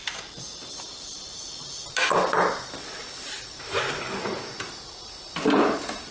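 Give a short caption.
Hand-tool work on a small nut: a ratchet and socket clicking and knocking.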